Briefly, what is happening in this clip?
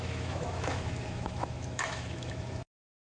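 Peanuts being stirred in a rice cooker's pot with a metal spoon: a steady rustle and rattle of nuts, with a few sharp clicks of the spoon against the pot.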